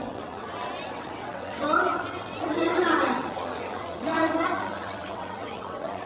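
Speech and chatter in a large hall: a voice over a microphone and public-address system among talking guests.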